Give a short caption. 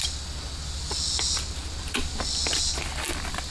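Plastic blister pack of new EBC brake pads crinkling and crackling as it is handled and opened, with scattered sharp clicks.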